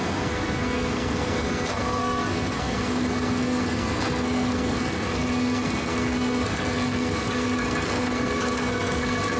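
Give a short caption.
Hydraulic OCC (waste cardboard) baler running: a steady machine hum from its hydraulic power unit, with a whine that comes and goes.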